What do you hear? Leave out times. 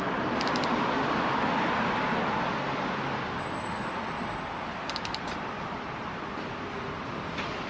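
City road traffic heard from a moving bicycle.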